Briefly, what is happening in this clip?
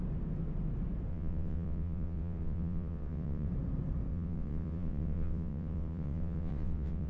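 Scania 590S truck's 13-litre inline-six diesel cruising, heard from inside the cab: a steady low drone of engine and road noise.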